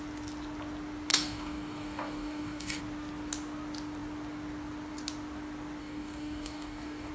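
A baby macaque eating lotus seeds: scattered short, crisp clicks and crunches as seeds and pod are bitten and chewed, the loudest a little under one and a half seconds in. A steady low hum runs underneath.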